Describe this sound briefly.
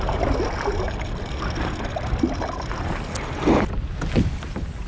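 Small clicks and knocks as a buzzbait lure and tackle are handled aboard a kayak, over faint water and wind noise.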